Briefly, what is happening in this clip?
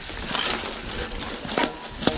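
Bicycle on the move: tyres rolling with a steady crackling noise and scattered clicks and rattles.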